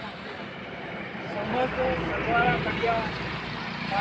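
Indistinct voices in the background over steady outdoor noise with a low rumble.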